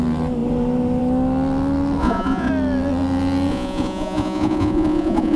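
Motorcycle engine running steadily at cruising speed, its pitch climbing slowly and easing off again near the end. A brief gliding tone comes in about two seconds in.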